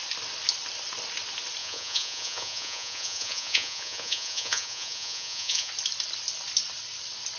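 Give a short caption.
Chicken meatballs frying in a wok of hot oil: a steady sizzle with frequent crackling pops.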